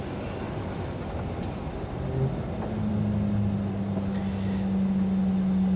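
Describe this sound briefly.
Heavy truck driving, its engine and road noise a steady rumble.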